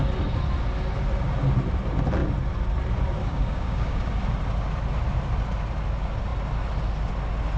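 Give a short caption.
Heavy rain pelting the cab and windscreen of a lorry, heard from inside the cab, over the steady low rumble of the truck's running engine.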